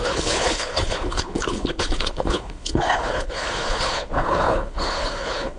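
Knife and spoon clicking and scraping against a roasted marrow bone, close to the microphone, then a run of short breathy sucking sounds, each about half a second long, as marrow is drawn off the bone.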